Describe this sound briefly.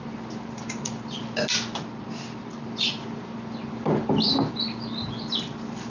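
Scattered clicks and knocks of condiment bottles and food being handled on a metal baking tray.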